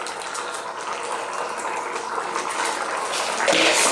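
Potato and cauliflower curry simmering in a pan, a soft, steady bubbling, with a brief louder sound near the end.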